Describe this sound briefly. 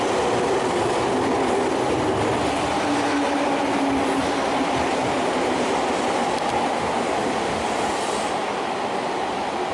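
Nankai electric commuter train running through the station without stopping.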